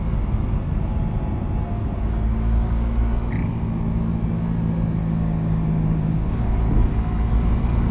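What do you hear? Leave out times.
Suzuki GSX-R150 single-cylinder engine running while the motorcycle is ridden.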